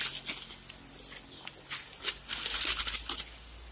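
Leaves and brush rustling close to the microphone in short crackling bursts, strongest at the start and again about three seconds in.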